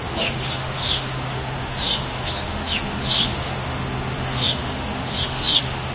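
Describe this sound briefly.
Small birds chirping.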